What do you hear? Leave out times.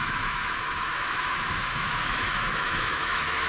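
Passing road traffic.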